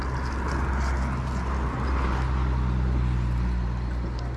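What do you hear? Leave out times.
A motor vehicle's engine hum close by.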